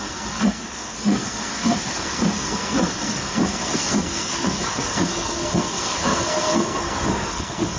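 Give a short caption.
British Railways Standard 4 Class 2-6-4 tank steam locomotive working a train of coaches past, with a steady hiss of steam.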